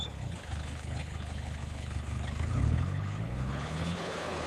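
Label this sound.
truck engine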